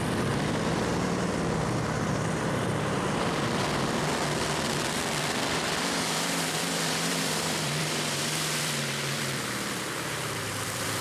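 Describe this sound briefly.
Modified pulling tractor's engine running flat out under load as it drags the weight-transfer sled down the track.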